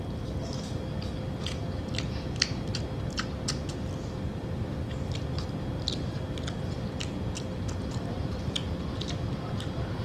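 A person chewing a mouthful of rice and pork stew, with many short, sharp, wet mouth clicks and smacks, over a steady low hum.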